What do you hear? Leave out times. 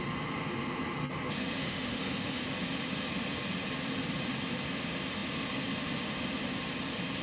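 Aircraft turbine engines running on an airfield.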